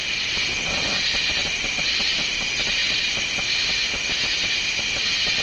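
Night-time insect chorus: a steady high-pitched trill with a pulsing, rhythmic call repeating about twice a second.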